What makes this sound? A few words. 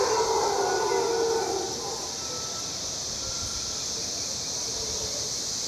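howler monkey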